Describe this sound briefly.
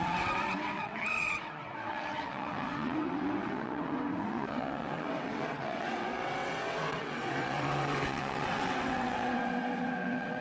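Drift cars' engines revving up and down hard through one slide after another, over a constant hiss of tyres skidding on tarmac.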